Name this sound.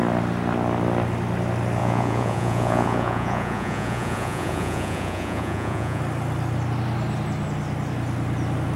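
propeller plane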